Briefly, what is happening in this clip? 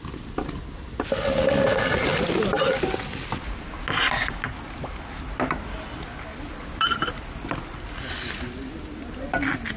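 Metal pots and utensils clattering and knocking at intervals.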